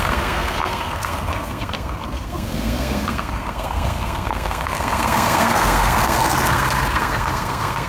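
A car passing by over a steady low rumble; its noise swells to a peak about five and a half seconds in, then fades.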